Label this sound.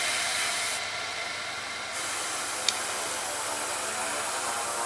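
airbrush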